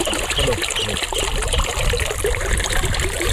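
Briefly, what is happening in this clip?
Pesticide spray mix trickling and sloshing in a plastic bucket as it is poured and stirred with a stick.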